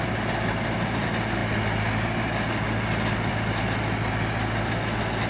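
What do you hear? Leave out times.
Tractor diesel engine running steadily, with a low drone, while it drives a PTO-powered mini round baler that is picking up and rolling straw.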